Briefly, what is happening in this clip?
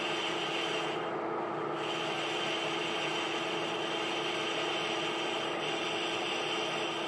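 Metal lathe running while a cutting tool turns a taper on the head of a cast-iron piston.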